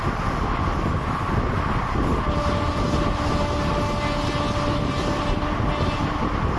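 Indian passenger train running along the track: a loud, steady rumble of wheels and carriage. A faint steady tone joins it about two and a half seconds in and fades out near the end.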